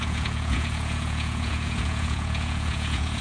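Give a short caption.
Swaraj 855 tractor's diesel engine running steadily under load, driving a Maschio mulcher that shreds standing cotton stalks, with a dense rush of chopping and scattered sharp cracks from the stalks.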